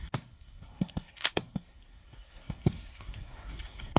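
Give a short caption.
Rifle shots from a firing line of competitors during a slow-fire prone high-power match: about a dozen sharp reports at irregular intervals, some loud and close, others fainter and farther down the line.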